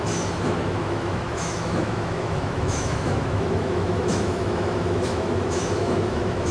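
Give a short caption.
Metal roasting hooks clinking against the rim of a charcoal drum oven as ducks are hung inside, about eight sharp clinks each with a short high ring, over a loud steady hum and rush of workshop machinery.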